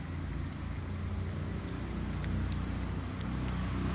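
Low, steady hum of a motor engine that slowly grows louder, like a vehicle coming closer. A few faint crackles from the wood fire are heard over it.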